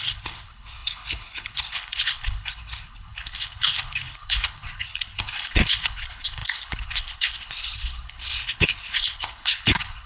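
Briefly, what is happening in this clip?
Someone eating chicken fried noodles close to the microphone: chewing, with many short, sharp, irregular clicks and crackles.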